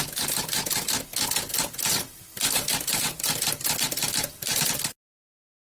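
Typewriter keys clacking in a quick, uneven run of strokes, with a brief pause about halfway. The typing stops a little over four and a half seconds in.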